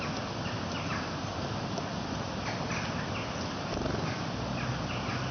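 Woodland songbirds calling with scattered short chirps and thin high notes, and one sharp knock on the wooden board about three and a half seconds in.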